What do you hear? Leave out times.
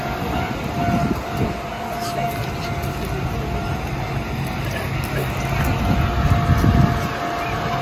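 Electric train cars moving along depot tracks.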